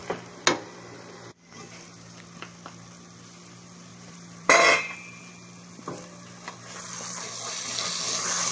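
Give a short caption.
Wooden spoon stirring a thick paste of onions and berbere in a stainless steel pot, scraping and knocking against the sides.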